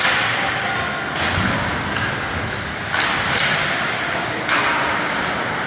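Ice hockey play in a rink: skate blades scraping the ice, several sharp clacks of sticks and puck, and a low thud about one and a half seconds in.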